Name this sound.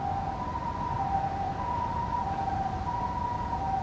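ambulance siren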